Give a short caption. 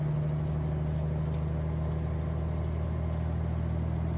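Caterpillar 3406B inline-six diesel of a semi truck pulling on the highway, heard from inside the cab as a steady low drone.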